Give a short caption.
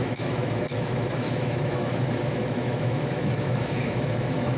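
A metal utensil stirring thick gram-flour batter in a glass measuring cup.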